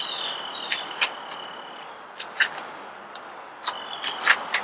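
Insects chirring steadily at a high pitch, with a thin steady whistle-like tone twice and a few short sharp ticks.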